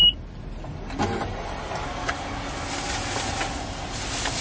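Steady outdoor traffic and air noise with a sharp knock at the very start and a few faint clicks.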